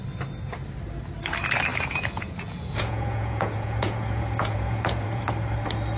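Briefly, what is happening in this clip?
Fired clay cups and shards clinking as they are handled.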